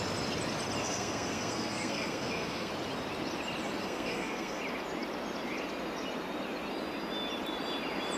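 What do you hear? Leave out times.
Outdoor ambience with a steady hiss and scattered short bird chirps.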